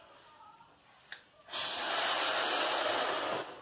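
A man blowing a breath into a balloon to inflate it: about two seconds of rushing air that begins a little before halfway in and fades out near the end, after a tiny click.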